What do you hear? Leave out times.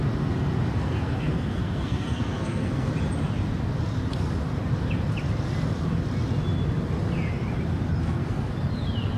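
Steady low rumble of distant road traffic with several short bird chirps and calls scattered through it, a few of them falling in pitch.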